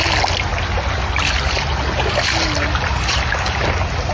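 Shallow creek trickling over rocks, with scattered short crunches and clicks of footsteps on loose river stones.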